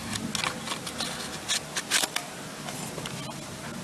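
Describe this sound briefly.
Hands handling the plastic case of a National Panasonic RQ-218 portable cassette recorder: faint rustling and small ticks.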